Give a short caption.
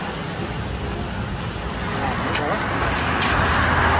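A motor vehicle's engine running.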